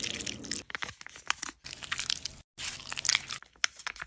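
Fingers kneading and squishing a thick, glitter-flecked gel face mask, giving quick sticky crackles and squelches. The sound breaks off about two and a half seconds in, then more dense crackling follows.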